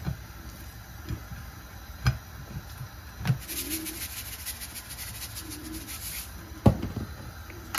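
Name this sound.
pepper mill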